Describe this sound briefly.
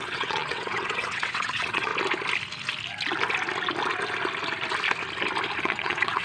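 Water splashing and sloshing in a plastic basin as whole moonfish are rubbed and rinsed by hand, with a stream of water pouring into the basin.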